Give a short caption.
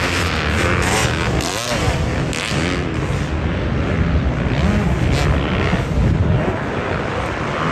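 Motocross dirt bikes racing on the track, heard from a distance. Their engines rev up and fall back as the riders work through the sections.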